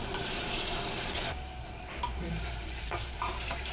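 Mutton sizzling in an aluminium pressure cooker as a wooden spatula stirs it, scraping and knocking against the pan. The sizzle falls off about one and a half seconds in, leaving a few scrapes and taps.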